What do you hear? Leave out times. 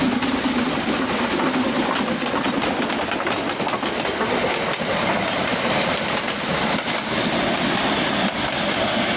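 HSB 99 7232, a metre-gauge 2-10-2T steam tank locomotive, running past under steam with its train, growing louder as it nears.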